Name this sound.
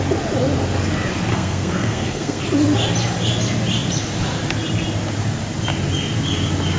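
bird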